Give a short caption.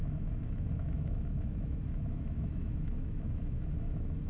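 Steady rumble of a moving road vehicle, engine and road noise together, with no sharp events.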